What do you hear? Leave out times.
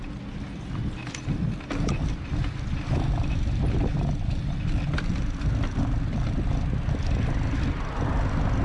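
Steady low rumble of wind on an action-camera microphone mixed with road traffic, with scattered clicks.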